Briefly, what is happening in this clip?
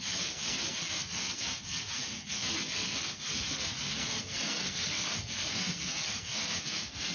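Paint roller rolling wet paint onto a wall in back-and-forth strokes.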